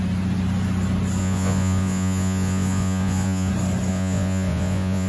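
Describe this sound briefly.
Steady low hum of a powered-up 2000 Haas VF-6 vertical machining center standing idle.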